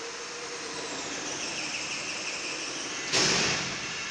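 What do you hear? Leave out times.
Switchgear operating mechanism in a generator circuit breaker cubicle, running with a mechanical whirr that swells and shifts in pitch.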